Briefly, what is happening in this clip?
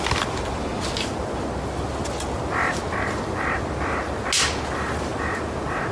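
Scattered clicks and short rustles of a paper packet and camp cookware being handled.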